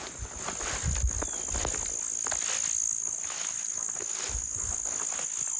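Steady high-pitched drone of insects, growing a little louder, with scattered faint rustles and one sharp click about two seconds in.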